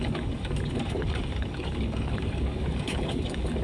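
Cabin sound of a lowered Toyota Kijang driving slowly over a rough gravel road: a steady low engine and road rumble with many small clicks and rattles from stones and the body. One sharper knock comes about three seconds in.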